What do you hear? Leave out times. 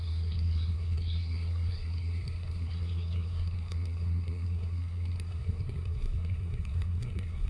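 An off-road vehicle driving along a bumpy dirt track.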